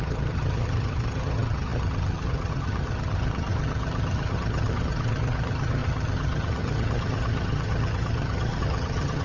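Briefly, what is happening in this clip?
Deutz-Fahr tractor's diesel engine running steadily as the tractor drives up a rough dirt track in four-wheel drive, heard from on board.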